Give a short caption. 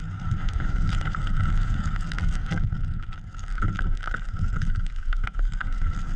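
Drift trike riding over snow: a loud, continuous rumble and rattle from the wheels, with scattered sharp knocks and wind buffeting the camera microphone.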